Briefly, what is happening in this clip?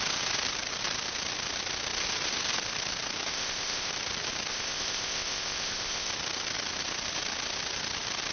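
Steady hiss of static with a thin, high-pitched whine running through it, from the audio channel of a 1.2 GHz analog FPV video link.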